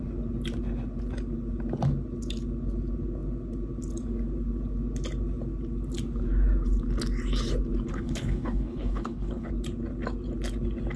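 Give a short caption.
A person chewing food close to the microphone, with many small wet mouth clicks and smacks over a low steady hum.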